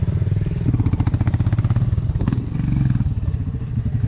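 Motorcycle engine running on the move, its rapid firing pulses distinct and loudest from about one to two and a half seconds in.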